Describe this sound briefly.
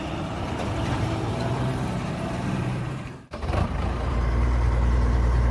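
Heavy vehicle engine running with a pulsing, uneven note.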